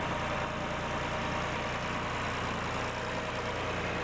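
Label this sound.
tractor engine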